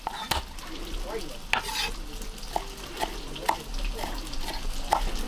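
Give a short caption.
Food sizzling and being stirred in a pan, a steady frying hiss broken by frequent irregular clicks and knocks.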